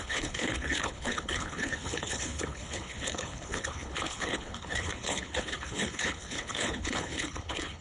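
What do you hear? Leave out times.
Several Jindo puppies eating dry kibble from plastic bowls at once: a dense, irregular crackle of many small crunches and clicks.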